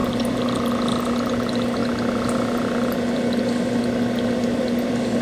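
Small electric water pump running steadily with a low hum and a rush of flowing water, circulating cooling water through the reflux condenser's hoses.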